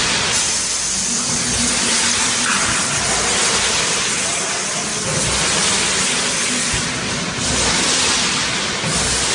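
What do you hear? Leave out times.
Steady hissing machinery noise of a plastic strapping-band production line, with a few sharp clicks.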